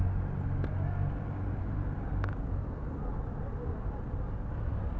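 Steady low rumble of distant city traffic, with three faint clicks.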